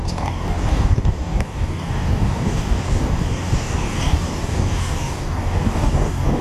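Wind buffeting the microphone on a moving boat, over the rush of water from the hull and wake.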